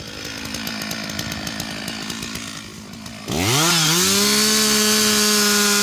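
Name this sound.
chainsaw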